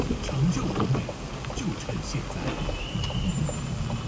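Speech: a low voice talking inside the car, over a steady low hum of engine and road.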